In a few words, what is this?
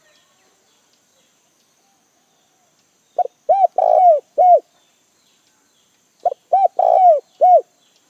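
spotted dove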